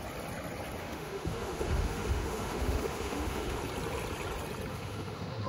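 A small forest creek trickling over rocks, a soft steady water sound, with a louder low rumble swelling about one and a half seconds in.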